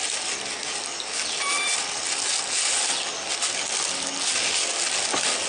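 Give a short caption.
Kitchen knife scraping the skin off a pumpkin in several short strokes, with the plastic bag under it rustling.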